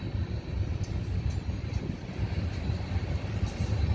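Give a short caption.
Freight cars of a manifest train rolling past: a steady rumble and clatter of steel wheels on the rails.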